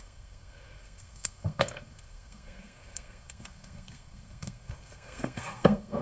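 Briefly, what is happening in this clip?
Paper crafting on a journal: scattered soft taps, clicks and paper rustles as pieces of paper and tape are handled and pressed onto the pages.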